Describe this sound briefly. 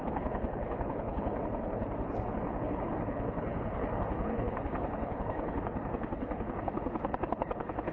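Bell 212 helicopter flying close by: the steady, rapid beat of its two-bladed main rotor over the running of its Pratt & Whitney Canada PT6T-3 twin turboshaft engines.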